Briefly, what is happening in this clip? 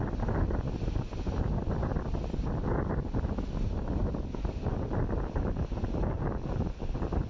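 Strong gusty wind buffeting the microphone, over the steady wash of ocean surf breaking far below.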